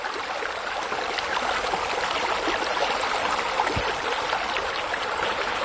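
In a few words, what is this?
water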